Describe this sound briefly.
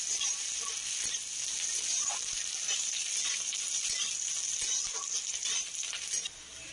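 Onions, green chillies and garlic sizzling in hot oil in a metal kadhai while a metal spatula stirs and scrapes them, with frequent sharp clicks of spatula on pan.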